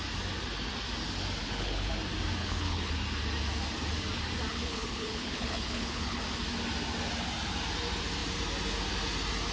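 Train of heritage passenger carriages rolling slowly past a station platform: a steady low rumble with a wash of running noise.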